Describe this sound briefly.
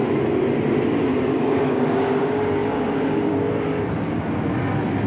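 A pack of dirt-track race cars running together around the oval under caution. Their engines make a loud, steady mix of overlapping pitches with no hard revving.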